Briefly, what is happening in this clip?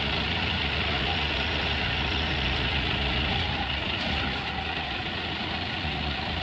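Engine of a truck-mounted guardrail drilling rig running steadily while its hydraulic drill mast is folded down onto the truck bed.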